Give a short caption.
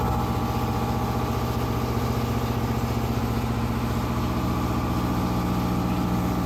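CNC vertical machining centre milling a steel punch: the spindle and milling cutter run steadily with a hum of several fixed tones.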